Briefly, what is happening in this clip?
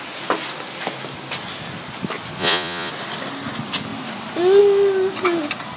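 Scattered footsteps and small handling knocks.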